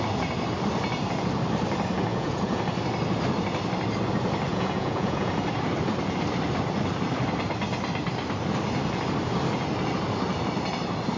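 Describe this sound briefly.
JR Freight EF510 electric locomotive hauling a long container freight train past.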